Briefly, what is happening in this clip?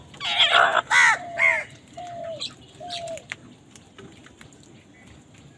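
A flock of house crows calling.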